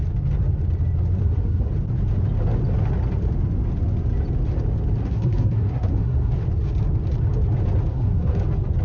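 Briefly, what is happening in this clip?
Heavy truck engine running at low speed, heard from inside the cab, with frequent short clicks and rattles as the truck crawls over a rubble-strewn road.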